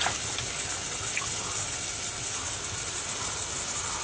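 Sliced meat sizzling quietly in a cast-iron skillet on a wood stove: a steady hiss with a few faint pops.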